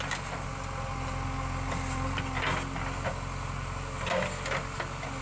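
JCB 3DX backhoe loader's diesel engine running steadily while the backhoe arm digs. A couple of sharp knocks come through, the loudest about four seconds in.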